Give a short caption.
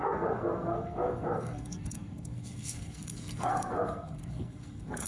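Small dog barking close to the microphone.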